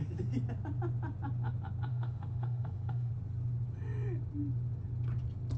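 Bathtub being scrubbed with a brush behind a closed bathroom door. The scrubbing strokes come quick and regular, about five a second, over a steady low hum. A short falling squeak comes about four seconds in, and the scrubbing starts again near the end.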